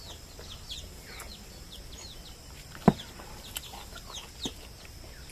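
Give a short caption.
Chickens clucking with a brief high bird chirp, over scattered sharp clicks.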